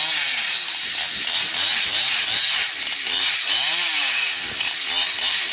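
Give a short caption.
Two-stroke Husqvarna chainsaw cutting into a thick hardwood slab, its engine pitch repeatedly dipping as the chain bogs into the wood and rising again as it frees.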